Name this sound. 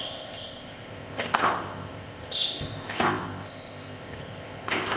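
squash rally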